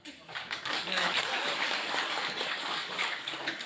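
A crowd clapping: a dense patter of many hand claps that starts about a third of a second in and grows fuller about a second in.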